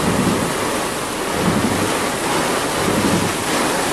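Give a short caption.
Heavy rain pouring down in a windy thunderstorm.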